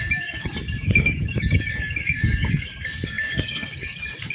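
High, steady tinkling like small bells over a grazing goat herd, with scattered clicks and low rustling that grows louder about a second in and fades by the third second.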